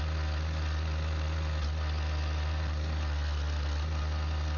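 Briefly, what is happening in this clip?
Farm loader tractor's diesel engine running steadily, heard from close by at the hood near the exhaust stack, while the tractor carries round hay bales on its front loader.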